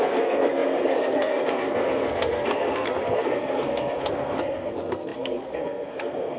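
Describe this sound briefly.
LGB G-scale model steam locomotive and coaches running past on garden railway track: a steady rolling rumble and motor hum.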